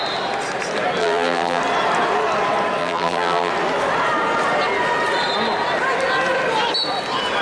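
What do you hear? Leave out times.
Arena crowd talking: a steady babble of many voices, with short, high referee whistle blasts from other mats now and then.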